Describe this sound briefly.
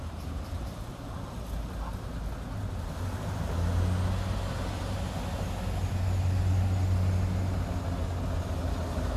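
WWII German half-track driving through deep mud, its engine a steady low drone.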